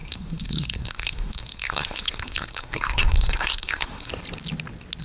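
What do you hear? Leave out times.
Close-microphone ASMR mouth sounds: wet clicks and lip smacks, scattered irregularly.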